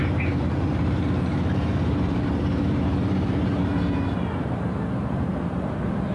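A steady, low, humming engine drone, like a motor vehicle running nearby. It eases a little about two-thirds of the way in.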